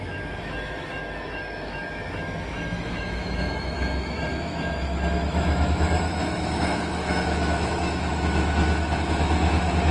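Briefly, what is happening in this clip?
EMD 645 sixteen-cylinder two-stroke diesels of a GP40-2 and an SD50-2 locomotive working hard.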